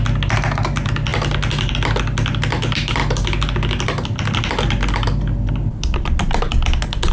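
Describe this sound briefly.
Fast, continuous typing on a polycarbonate-cased TGR Alice custom mechanical keyboard: a dense stream of keystroke clacks.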